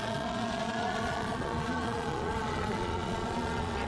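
Distant DJI Phantom Vision 2 Plus quadcopter, its four propellers humming faintly and steadily as it flies away, the pitch wavering slightly.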